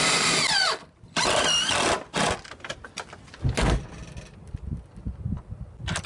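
Craftsman V20 cordless drill driving screws through a steel strike plate into a door frame, in two short runs whose whine dips and bends in pitch. A single sharp thump follows a little before four seconds in.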